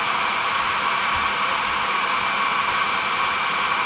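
Conair hair dryer, used as a resistive load, blowing steadily: an even rush of air with a faint steady whine, its heating element taking about 650 watts.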